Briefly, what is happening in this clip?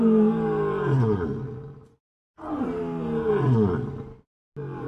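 Male lion roaring: four long calls in a row, each sliding down in pitch, with short pauses between them.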